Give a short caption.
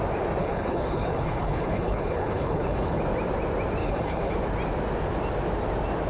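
American goldfinch singing.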